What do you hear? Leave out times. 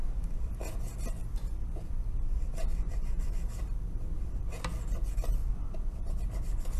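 Repeated scraping and rubbing on an iPhone logic board as old solder is cleaned off the chip pads for reballing, over a steady low hum.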